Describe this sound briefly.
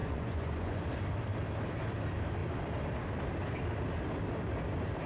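Cars of a long mixed freight train rolling past: a steady rumble of steel wheels on rail with clickety-clack over the rail joints.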